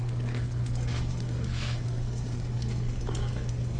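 Hot oil sizzling on a tray of oven-baked butternut squash cubes fresh from a 400°F oven, an even hiss with soft crackles now and then, over a steady low hum.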